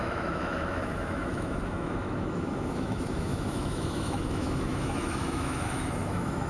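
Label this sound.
car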